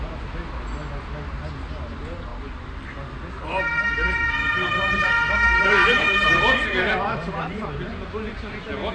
Stoppenberg, Essen, Deutschland - essen, stoppenberg, kiosk and bus station
An einer Trinkhalle nage einer Busstation. Der Klang der Stimmen der Stammgäste die davor stehen und ein startender und abfahrender Bus.
At a kiosk. The sound of the voices of the frequenters standing in front and a bus starting and departing.
Projekt - Stadtklang//: Hörorte - topographic field recordings and social ambiences